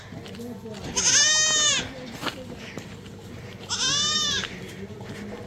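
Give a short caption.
Young goats or sheep bleating.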